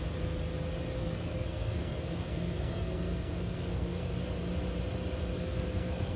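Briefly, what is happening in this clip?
Leyland 411 truck engine running steadily, heard from inside the cab.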